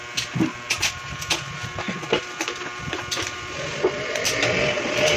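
Coins clicking against each other and on a wooden tabletop as they are picked up and stacked into piles, in sharp, irregular clicks a few times a second.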